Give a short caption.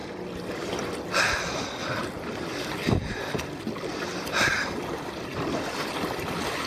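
Kayak paddle strokes.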